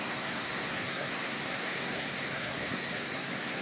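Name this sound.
creek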